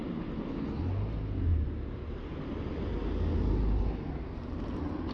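Steady wind and road noise while riding a bicycle through traffic, with the low rumble of a large vehicle passing close by in the middle.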